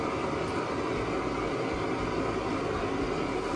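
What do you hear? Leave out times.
Stir-frying over a high-pressure gas wok burner: a loud, steady roar of the flame with the wok sizzling.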